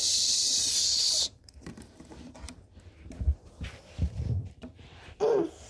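A loud steady hiss lasting about a second and a half, then a few dull thumps and knocks, and a short high vocal sound near the end.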